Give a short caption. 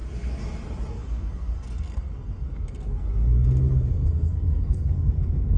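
Low rumble of a car's engine and tyre noise while driving on a paved road.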